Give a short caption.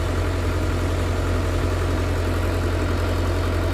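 Volvo BM T650 tractor's diesel engine idling steadily.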